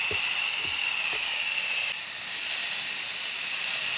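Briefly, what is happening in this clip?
Garden hose with a hose-end sprayer bottle spraying water and coil cleaner onto the aluminium fins of a Bryant outdoor air-conditioner condenser coil: a steady hiss of the jet spattering on the fins.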